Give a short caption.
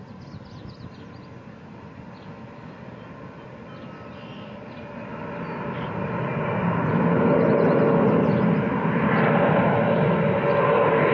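Jet airliner taking off.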